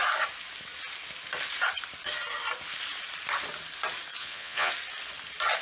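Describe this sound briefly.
Metal spoon stirring and tossing bowtie pasta in a nonstick frying pan, with irregular scraping clinks of the spoon against the pan over a steady sizzle of frying.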